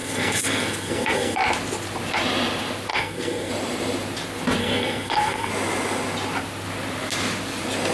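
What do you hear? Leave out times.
Scattered plastic clicks and knocks as propellers are handled and twisted onto a DJI Phantom 3 Standard drone's motors.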